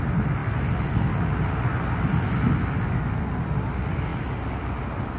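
Zeppelin NT airship's engines running steadily at idle while it sits on the ground, a low, even drone.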